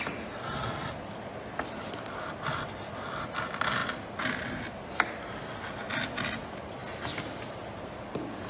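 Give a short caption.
Hand carving gouges and chisels cutting into wood, a steady run of short scraping, slicing strokes.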